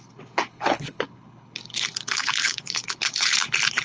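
A few faint ticks, then from about two seconds in a dense run of crinkling and tearing as the foil wrapper of a trading-card pack is handled and torn open.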